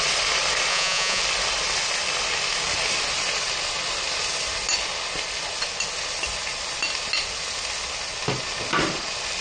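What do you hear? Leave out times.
Sharp clinks and scrapes of a utensil stirring in a pan.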